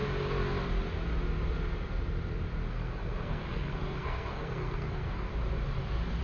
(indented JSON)
{
  "title": "Nong'an St., Taipei City - In the corner of the street",
  "date": "2014-02-28 18:25:00",
  "description": "In the corner of the street, Traffic Sound, Walking in the street, Walking towards the west direction\nPlease turn up the volume a little\nBinaural recordings, Sony PCM D100 + Soundman OKM II",
  "latitude": "25.06",
  "longitude": "121.53",
  "timezone": "Asia/Taipei"
}